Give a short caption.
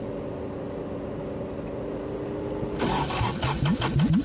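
Kubota diesel engine cranked by its electric starter in hard cold.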